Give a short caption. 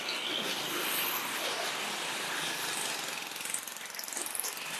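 Road traffic passing close by: motorcycle engines and car tyres on the road, a steady mix of motor and tyre noise.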